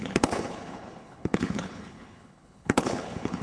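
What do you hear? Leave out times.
Brothers Pyrotechnics 'Bang' 19-shot Category 3 combination Roman candle firing.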